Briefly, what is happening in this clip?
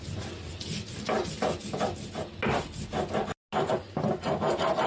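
Stone roller (batta) rasping back and forth over a flat grinding stone (sil) in quick repeated strokes, grinding soaked chana dal into a paste.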